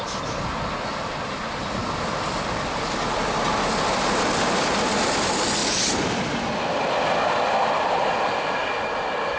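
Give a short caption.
Steam locomotive 140C27 and its train of coaches running past on the rails, with clickety-clack from the wheels.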